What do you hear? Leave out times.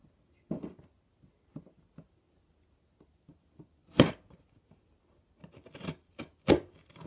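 Cardboard Lego set box being opened by hand.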